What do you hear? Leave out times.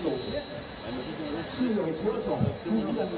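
Several racing motorcycle engines at high revs, overlapping, their pitch rising and falling as the bikes pass.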